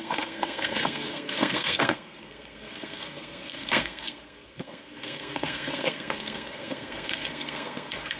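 Handling noise as a laptop charger and its cable are picked up and plugged in: rustling and a series of clicks and knocks, the loudest a single sharp click about three and a half seconds in.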